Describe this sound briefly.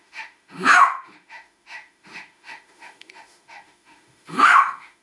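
Two small dogs, a Yorkshire Terrier and a Cavalier King Charles Spaniel puppy, play-fighting.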